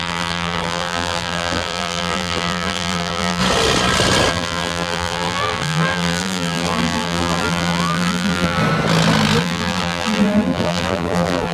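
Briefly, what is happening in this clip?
New Holland 3630 diesel tractor engine working hard under heavy pulling load.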